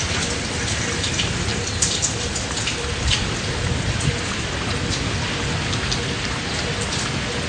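Outdoor forest ambience: a steady hiss with scattered small ticks and taps, like drips or twigs, and no monkey calls.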